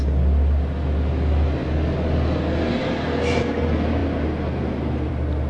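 A low rumble over a steady low hum, swelling for a couple of seconds mid-way and then easing off.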